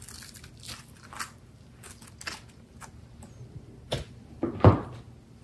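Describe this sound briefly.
Slime being squeezed and kneaded by hand.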